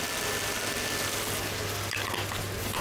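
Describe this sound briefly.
Diced apples and onions sizzling in a frying pan over a steady low hum.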